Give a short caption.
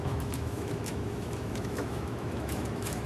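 Light, irregular clicks and taps of a small knife peeling and slicing fruit by hand, with pieces set against a steel tray, over a steady machinery hum.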